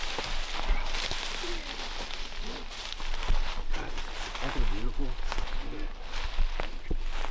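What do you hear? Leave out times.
Several people walking through deep dry leaf litter: a steady crackling rustle of crunching leaves.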